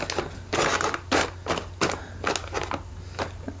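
Snack pouches crinkling and rustling as they are handled in a cardboard box: a series of short, irregular crackles.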